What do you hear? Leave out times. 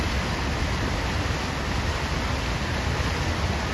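Steady rushing of wind and water with a deep rumble, heard from aboard a trawler under way on the river.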